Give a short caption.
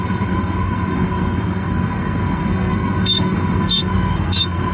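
Kubota DC-93 rice combine harvester's diesel engine running steadily while cutting.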